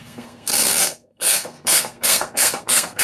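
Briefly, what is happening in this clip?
A 14mm ratcheting wrench clicking as it backs the top nut off a front strut shaft, the shaft held still with a 5mm hex wrench. Short uneven runs of clicks come first.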